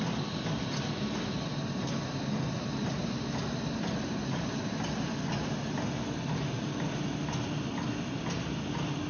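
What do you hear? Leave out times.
Trumpf Trumatic 160R CNC turret punch press punching sheet metal.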